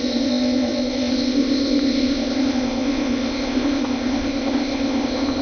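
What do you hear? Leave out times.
TBS Discovery quadcopter's brushless motors and propellers humming steadily, heard up close from the on-board GoPro, the pitch shifting slightly as the throttle changes.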